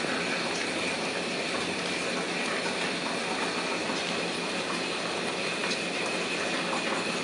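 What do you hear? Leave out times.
Steady hissing background noise with a faint high whine, with scattered faint clicks and taps from kittens playing on a tile floor.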